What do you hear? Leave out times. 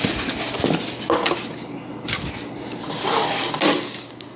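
The zipper of a hard-shell headphone carrying case being pulled open around its edge: an uneven scratchy run broken by a few sharp clicks as the case is handled.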